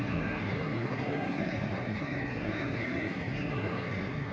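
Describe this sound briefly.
Double-stack intermodal freight cars rolling past at a grade crossing: the loud, steady noise of steel wheels on rail.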